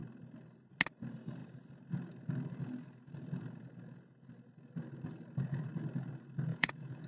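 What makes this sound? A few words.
mouse click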